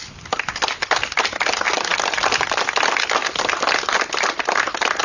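A crowd applauding, the clapping starting about half a second in.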